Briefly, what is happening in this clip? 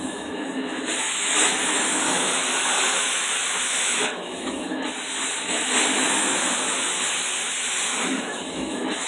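Carpet cleaner's suction running through a hose and hand tool drawn over stair carpet: a steady rushing hiss that dips and swells with each stroke of the tool.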